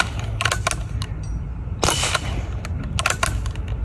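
A single sharp shot from an Umarex Ruger 10/22 .177 CO2 air rifle about two seconds in, with a short ring after it. Fainter clicks come about half a second to a second after each shot.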